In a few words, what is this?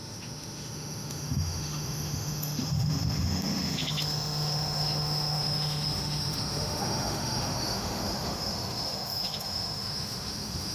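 crickets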